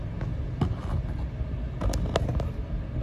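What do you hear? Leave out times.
Steady low rumble of a fume hood's airflow and the Bunsen burner flame heating the beaker, with a few sharp clicks scattered through.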